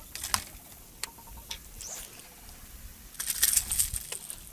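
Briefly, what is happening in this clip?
Light metallic clicks and jingling from the lure and hook as a small bass on the line is swung aboard and handled for unhooking.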